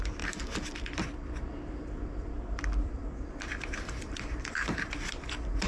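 Fingers rummaging through a plastic O-ring assortment box, with light irregular clicks and rattles of plastic compartments and rubber O-rings being picked over.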